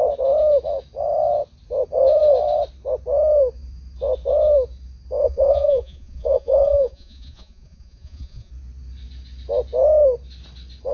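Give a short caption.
Spotted doves cooing: a series of short, repeated low coos in phrases.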